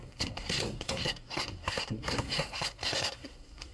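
Airsoft gunfire: a dozen or so sharp cracks and snaps in irregular bursts, three coming close together a little after three seconds in.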